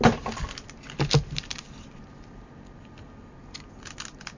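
Foil trading-card packs handled in gloved hands: light clicks and crinkles, bunched near the start and again near the end with a quieter stretch between.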